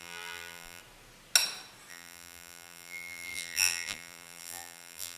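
Metal spoon and whisk clinking against glass mixing bowls while pancake batter is mixed: a sharp clink about one and a half seconds in, then a quick cluster of clinks with a brief glassy ring a little past the middle, and a few lighter taps near the end.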